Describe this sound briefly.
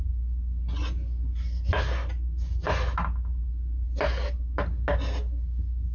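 Chef's knife cutting through stone fruit and striking a wooden cutting board: about seven separate chops.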